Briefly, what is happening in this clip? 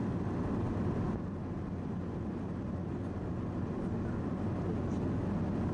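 Steady road noise inside a moving car's cabin: engine and tyre drone with a strong low hum, and a few faint clicks.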